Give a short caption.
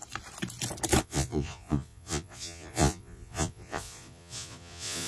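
Hands squeezing and pressing slime and foam beads, making a steady run of crisp crackles and squishes.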